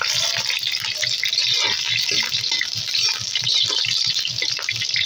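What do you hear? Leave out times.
Onion pieces frying in hot oil in an aluminium wok: a steady sizzle with many small crackling pops.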